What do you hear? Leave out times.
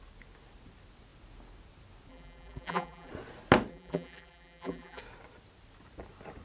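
Handling sounds: gloved hands moving and turning a cardboard model rocket on a cutting mat.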